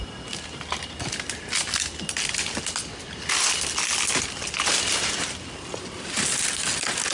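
Crunching and crinkling of dry leaf litter underfoot, in irregular bursts of rustles and sharp crackles, loudest about three and a half seconds in and again near the end.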